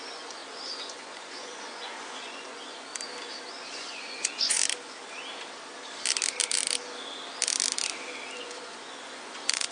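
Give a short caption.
Small birds chirping throughout.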